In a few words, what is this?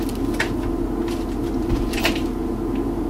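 piano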